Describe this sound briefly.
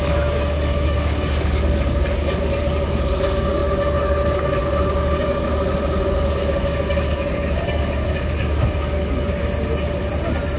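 Steady machine hum: a low drone under a held, mid-pitched whine, even and unbroken throughout.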